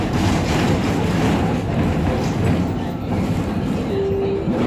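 Düwag N8C-NF articulated low-floor tram running along the track: a steady rumble of wheels on rail with occasional clicks, and a short steady tone about four seconds in.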